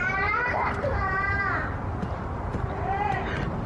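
A young child's voice making wordless vocal sounds in short phrases, mostly in the first two seconds and once more about three seconds in.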